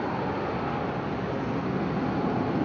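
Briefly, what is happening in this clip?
Jet engine noise from a Boeing 777-200's twin turbofans at takeoff thrust, heard from the ground as the airliner climbs out: a steady, even rumble.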